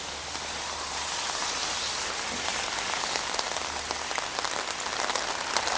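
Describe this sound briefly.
Steady rain: a dense, even patter of drops on wet pavement, foliage and an umbrella held overhead.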